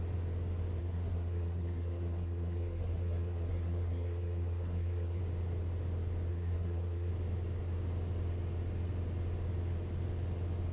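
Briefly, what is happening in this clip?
Piper PA-28 Archer 180's four-cylinder Lycoming engine and two-blade propeller droning steadily in cruise flight. It is a deep, even hum that holds constant power throughout.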